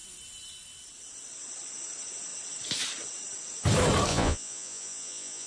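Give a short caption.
A steady high insect buzz, like cicadas in forest.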